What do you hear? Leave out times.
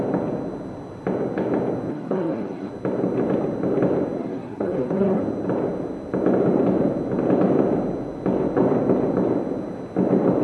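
Fireworks heard from over a kilometre away.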